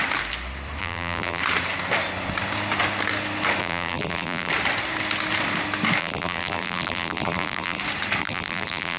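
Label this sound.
skidder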